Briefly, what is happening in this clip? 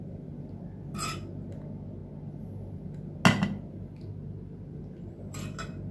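Metal serving spoon clinking against a stainless steel pot and a metal baking tray while meat sauce is spooned out.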